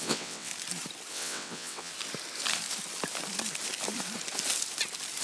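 Goats and a heifer moving about on grass: soft steps and scattered light clicks, with a few faint low grunts in the middle and a call starting to rise right at the end.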